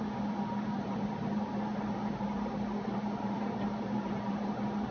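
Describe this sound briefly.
A steady low machine hum with an even, constant tone and a light hiss.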